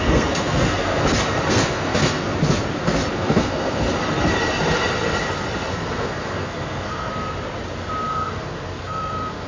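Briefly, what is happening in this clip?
Amtrak California bilevel passenger train rolling past and away, its wheels clicking over rail joints as the rumble fades, with a faint beep repeating in the background.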